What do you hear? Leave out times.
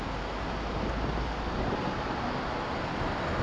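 Wind rushing over an action camera's microphone mounted on the outside of a moving vehicle.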